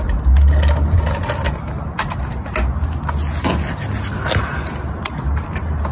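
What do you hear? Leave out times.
Light clicks and taps of a model garbage truck and small plastic toy bins being handled on concrete.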